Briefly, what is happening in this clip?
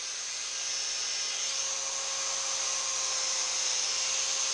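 Handheld electric belt file (power file) running steadily with a steady whine while the edge of a small aluminium badge is sanded against the belt.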